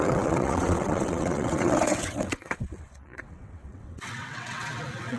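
Skateboard wheels rolling over brick paving with a loud, rough rumble. It ends in two sharp clacks a little under halfway through, and a much quieter rolling rumble follows.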